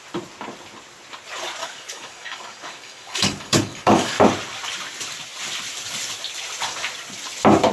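Cleaver chopping through a duck joint on a wooden chopping block: a quick run of four sharp chops about three seconds in, then two more near the end.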